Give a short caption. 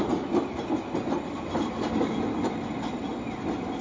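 Toyama city tram car 7023, an old 7000-series streetcar, running past close by.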